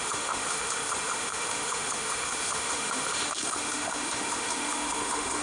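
Miniature working washing machine running: its small drum motor gives a thin high whine with a steady clicking about five times a second as the drum turns.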